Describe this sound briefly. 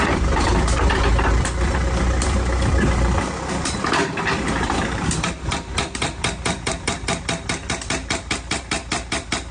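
Backhoe loader's diesel engine running with a hydraulic breaker hammer working into rock, with irregular knocks and scraping from the chisel and rubble.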